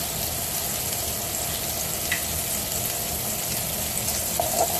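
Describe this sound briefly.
Meatballs sizzling steadily as they brown in a nonstick frying pan.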